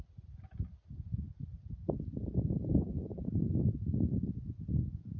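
Wind buffeting the microphone: a low, uneven rumble that grows louder about one and a half seconds in.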